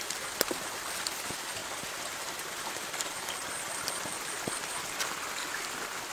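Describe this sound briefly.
Squid and vegetables in sauce sizzling and bubbling in a wok over a wood fire: a steady hiss with scattered small pops and clicks.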